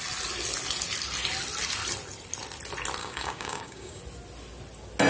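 Hot water pouring in a steady stream onto cauliflower florets in a steel bowl, tapering off after about two seconds into a few drips. A short, sharp knock near the end.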